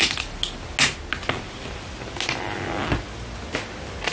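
Plastic shrink-film wrap being peeled off a MacBook Air box by its pull tab: a scattering of sharp crackles and snaps from the plastic, the loudest near the start and about a second in.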